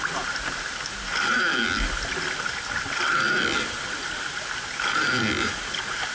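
Wooden oar of a traditional river boat being rowed: a creak and a splash of water with each stroke, four strokes about two seconds apart.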